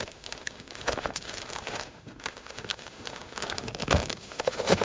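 Blue painter's tape crinkling and tearing as hands pull at the phone taped under it, handled right against the phone's microphone, with a couple of louder crackles near the end.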